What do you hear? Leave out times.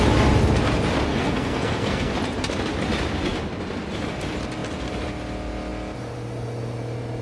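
Train passing close by, a loud rushing rumble with clattering wheels that slowly dies away.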